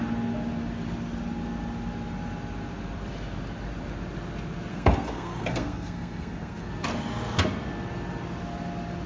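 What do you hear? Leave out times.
Hydraulic metal-shavings baler running: a steady hydraulic pump hum whose tone shifts as the control valves are worked and the rams move under load. Several sharp metal clunks.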